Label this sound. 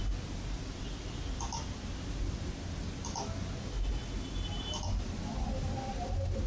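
computer mouse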